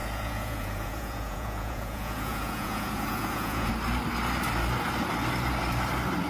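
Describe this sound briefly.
Engine of a heavily customised crawler-tracked farm machine running steadily as it drives, with a deep steady hum.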